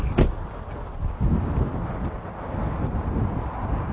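Low wind rumble on a handheld microphone outdoors, with one sharp click about half a second in.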